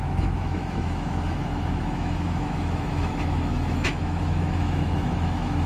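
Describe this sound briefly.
Shantui crawler bulldozer's diesel engine running steadily under load as it pushes earth.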